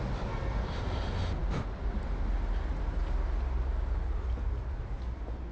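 Steady low rumble of city street noise, with a single sharp click about one and a half seconds in.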